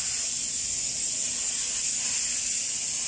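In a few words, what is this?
compressed air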